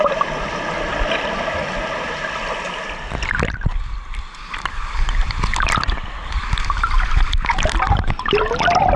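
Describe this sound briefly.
Swimming pool heard underwater: a steady, muffled hum with a few held tones.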